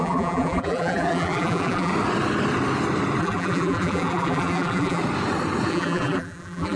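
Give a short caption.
Propane tiger torch burning at full blast, a loud steady rush of flame.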